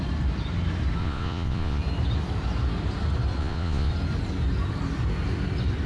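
Low, uneven outdoor rumble, with a few faint high chirps.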